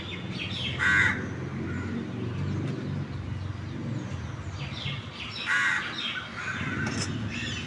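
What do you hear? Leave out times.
Crows cawing.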